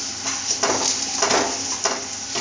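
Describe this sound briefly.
Steel spoon stirring and scraping food in a hot iron pan: irregular clicks and knocks of metal on metal over a steady sizzle of frying.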